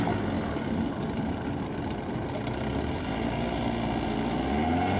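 NSU Kettenkrad half-track motorcycle's four-cylinder petrol engine running as it drives slowly on tarmac, its pitch rising and falling with the throttle and a short rev near the end.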